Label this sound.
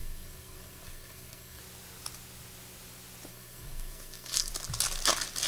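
card pack wrapper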